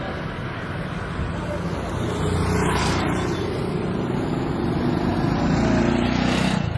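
Road traffic passing on a street. One vehicle goes by close about two and a half seconds in, and another draws near and passes just before the end, where the sound breaks off abruptly.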